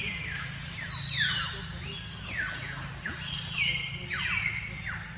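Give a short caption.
Birds chirping in the forest, many overlapping high calls that each slide down in pitch, repeating throughout.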